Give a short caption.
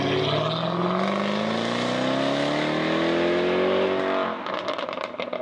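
Jaguar F-Type SVR's supercharged V8 gives a quick rev blip.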